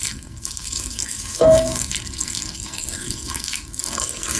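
Water pouring from a stainless steel bowl onto chopped jackfruit in a cooking pot, a steady splashing trickle, with a single short clink about one and a half seconds in.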